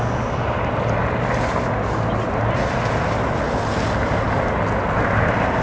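Steady hum of distant road traffic with a constant low drone, unbroken throughout.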